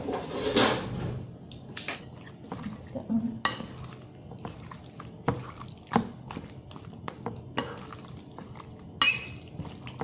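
Metal fork clinking and scraping against a ceramic bowl as raw chicken pieces are tossed in seasoning, irregular knocks and clicks with the loudest one near the end.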